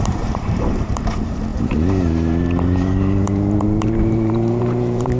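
Sport motorcycle engine running steadily, its pitch bending down and back up about one and a half seconds in and then climbing slowly, with scattered sharp clicks and taps over it.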